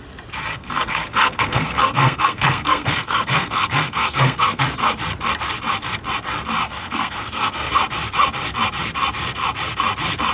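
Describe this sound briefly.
A bare hacksaw blade, held in the hands, sawing through a plastic mounting bracket on a Ford Contour electric fan shroud. It makes quick back-and-forth strokes.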